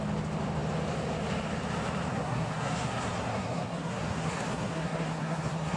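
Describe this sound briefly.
Heavy log truck's diesel engine running steadily as it passes along a wet, slushy street, with the hiss of traffic on the wet road.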